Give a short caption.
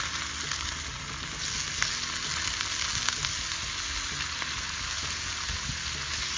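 Chicken thighs sizzling steadily in oil in a cast iron skillet as metal tongs turn them over.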